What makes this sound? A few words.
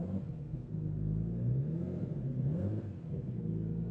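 car engine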